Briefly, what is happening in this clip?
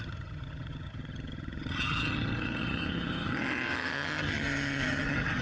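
Dirt bike engines: one idles steadily throughout.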